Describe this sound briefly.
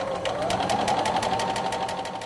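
Electric sewing machine stitching a seam: a steady motor hum with rapid, evenly spaced needle ticks.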